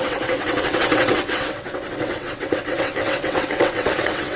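Boar-bristle shaving brush scrubbing and swirling shaving soap on the face, a faint steady wet brushing as the lather is worked up on the skin.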